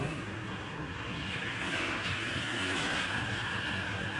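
Steady engine and tyre noise of a car driving along a road, heard from inside the vehicle, with a faint steady hum. A brighter hiss swells about two seconds in and then eases.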